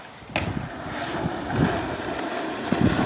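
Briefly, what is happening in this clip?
Skateboard wheels rolling on rough asphalt, with several sharp clacks of the board hitting the pavement. The audio cuts abruptly a couple of times as clips change.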